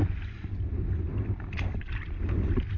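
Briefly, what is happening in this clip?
Kayak paddling: a double-bladed paddle dipping and splashing water stroke after stroke, with drips and small clicks, over a steady low wind rumble on the microphone.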